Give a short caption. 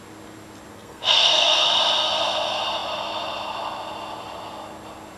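A person breathing.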